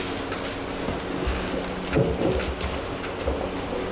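Handling noise of a live handheld microphone being passed to an audience member: rustling and a few low thumps, the loudest about two seconds in, over a steady hall hum.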